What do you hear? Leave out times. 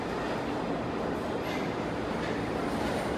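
New York City subway trains running through an underground station: a steady loud rumble of steel wheels on rail, clicking over the rail joints.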